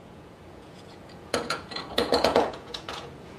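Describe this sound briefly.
Light clinks and scrapes as a brass wheel marking gauge is handled and run across a small piece of wood.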